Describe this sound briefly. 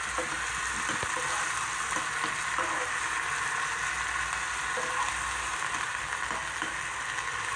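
Minced pork sizzling steadily in a non-stick frying pan while being stirred with a metal tablespoon, the spoon scraping and clicking against the pan now and then.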